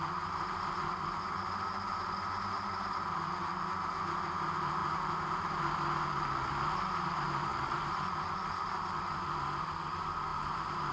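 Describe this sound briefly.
Drone motors and propellers whirring steadily in flight, a continuous hum whose pitch wavers slightly, picked up by the aircraft's own camera.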